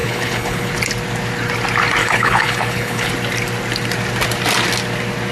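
Water being poured from a plastic fish-shipping bag into a plastic tub, splashing and trickling, with a few sharp clicks from the handled bag. A steady low hum runs underneath.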